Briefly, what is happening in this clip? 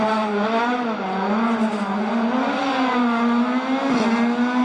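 World Rally Car's turbocharged four-cylinder engine revving hard as it drives through a corner, its pitch climbing and dropping over and over with throttle and gear changes.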